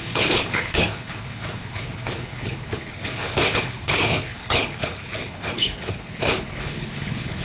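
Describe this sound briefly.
Long steel ladle clanking and scraping against an iron wok as veg noodles are stir-fried.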